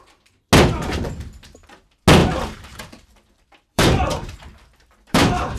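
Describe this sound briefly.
A wallpapered drywall wall being smashed open from behind.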